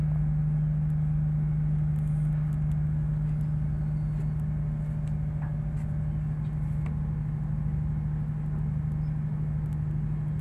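Ship's machinery droning on deck: a steady low hum over a low rumble.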